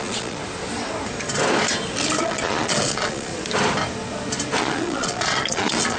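Green chillies dropped into a metal pot of sliced bamboo shoot: a series of soft knocks and rustles, about one or two a second, starting about a second in.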